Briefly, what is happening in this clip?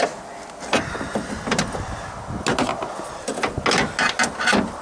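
Hand work on a pickup's stripped door: irregular sharp clicks and knocks of a hand tool against the steel inner door panel, with the plastic vapour barrier crinkling as it is pulled back.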